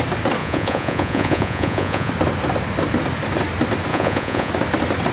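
Steady rain falling, with many individual drops pattering close by.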